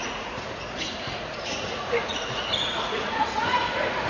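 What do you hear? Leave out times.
A basketball dribbled on a hardwood gym floor.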